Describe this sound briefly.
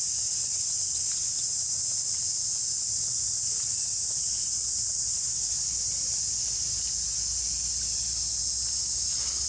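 Steady, high-pitched drone of a forest insect chorus.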